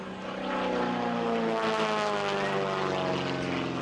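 Super Chipmunk's piston engine and propeller running loud as the aerobatic plane flies close overhead. It gets louder about half a second in, and then the engine note falls steadily in pitch.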